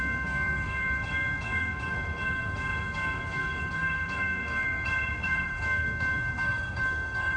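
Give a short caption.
Railroad grade-crossing warning bell ringing continuously, several steady ringing tones over a low rumble.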